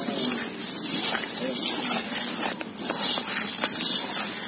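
Hand rubbing and squeezing a dry flour mix of ragi, gram and rice flours in a steel bowl: a rough, hissing rustle in uneven strokes, broken by brief pauses twice.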